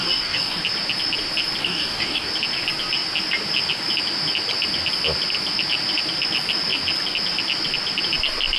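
Rainforest insect chorus: a steady high-pitched drone with a fast, evenly pulsing chirp beneath it, about five pulses a second, growing a little louder near the end.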